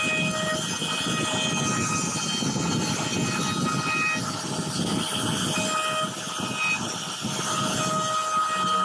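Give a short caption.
CNC router spindle carving a relief into solid wood.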